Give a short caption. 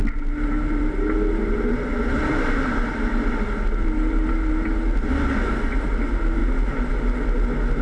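Jeep Wrangler engine running off-road at low speed, heard from the front bumper, its pitch rising and falling with the throttle.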